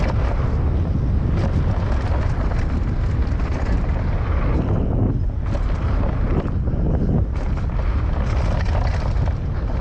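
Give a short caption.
Mountain bike descending a dirt downhill trail at speed: a steady rush of wind on the microphone mixed with the rumble and rattle of knobby tyres, chain and suspension over dirt, wooden boardwalk planks and leaves, with a few brief lulls.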